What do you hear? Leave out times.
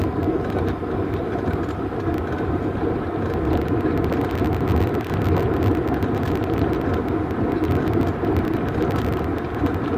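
Bicycle rolling along an asphalt trail.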